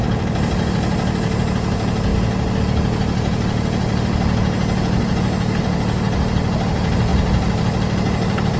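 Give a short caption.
Freightliner M2 garbage truck's diesel engine idling steadily.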